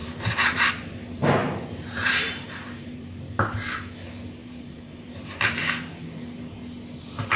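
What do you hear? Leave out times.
Kitchen knife cutting a tomato on a wooden cutting board: about six separate cuts, irregularly spaced, each a short knock of the blade reaching the board.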